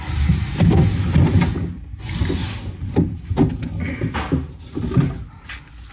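Irregular knocks and clunks of kitchen things being handled and set down, the loudest about half a second in.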